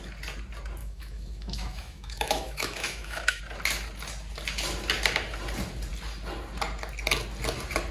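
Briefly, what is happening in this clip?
A raccoon chewing and crunching food at close range, with irregular crackling bites.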